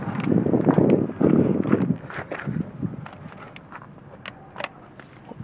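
Footsteps on gravel for about two and a half seconds, then quieter, with a few scattered light clicks and knocks.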